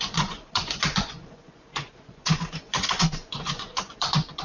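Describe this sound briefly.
Typing on a computer keyboard: bursts of rapid keystrokes with a few brief pauses.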